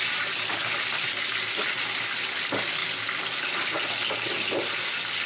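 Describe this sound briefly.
Tilapia frying in hot oil in a wok: a steady sizzle, broken by occasional sharp clicks and scrapes of metal tongs against the pan as the pieces are turned and lifted out.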